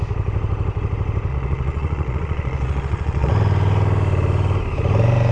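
Motorcycle engine idling with an even pulse, then revving up about three and a half seconds in as the bike pulls away. The revs drop briefly near five seconds and then hold steady.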